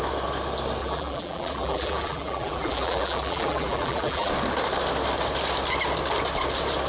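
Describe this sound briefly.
Excavator engine running steadily while the building it is tearing down cracks and crunches.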